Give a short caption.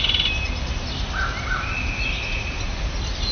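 Several songbirds singing and calling over a low steady rumble.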